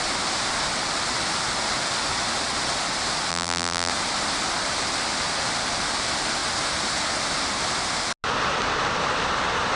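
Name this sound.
waterfall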